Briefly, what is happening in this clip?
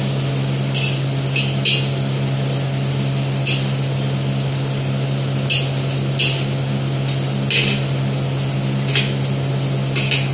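Metal tongs and a wire strainer clinking and scraping against a large wok while frying: dozens of sharp, irregular clicks.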